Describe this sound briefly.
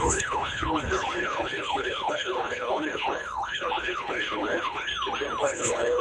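Weather alert radio sounding its siren alarm for an incoming warning.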